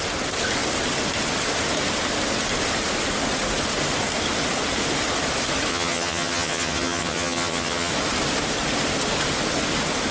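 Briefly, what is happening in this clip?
Heavy rain falling steadily: a dense, even hiss with many small drop impacts.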